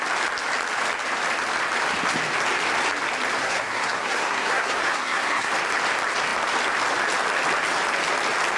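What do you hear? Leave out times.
Audience applauding steadily: a welcoming ovation for a speaker who has just been introduced.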